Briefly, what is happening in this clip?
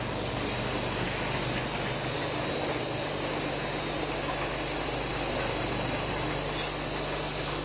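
Paver-block making machinery running steadily, driven by electric motors: an even hum with a high whine on top, and a few light ticks.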